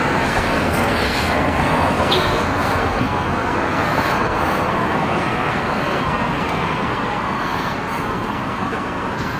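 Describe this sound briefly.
Road and vehicle noise.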